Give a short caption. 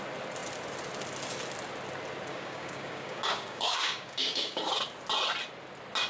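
Egg fried rice sizzling in a wok while a steel ladle scrapes and clinks against the wok, the hiss slowly dying away as the wok comes off the heat.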